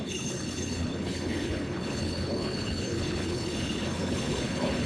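Open-top hopper cars of a Norfolk Southern freight train rolling past, their wheels squealing in several steady high tones over a steady rumble and clatter of steel wheels on rail.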